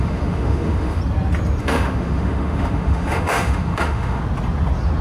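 A few sharp knocks and clunks, the loudest about three and a half seconds in, as a case is lifted out of a van's side door and set down on asphalt, over a steady low rumble.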